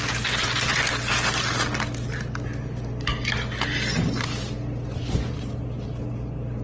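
Parchment paper rustling and crinkling as it is gathered up and folded into a funnel, with dry beef bouillon pieces sliding along it, and a few faint taps around the middle.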